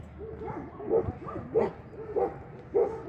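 A dog barking repeatedly, short barks coming about every half second or so from about half a second in.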